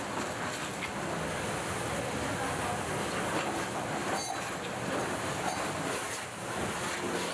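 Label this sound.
water spray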